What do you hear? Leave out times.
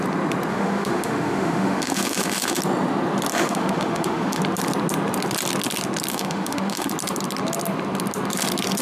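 Clear plastic packaging bags crinkling and rustling in irregular bursts as small toy charms are handled and unwrapped.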